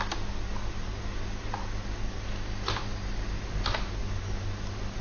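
A handful of separate clicks from a computer mouse and keyboard: a close pair at the start, a faint one in the middle, and two sharper ones about three and four seconds in. A steady low electrical hum lies underneath.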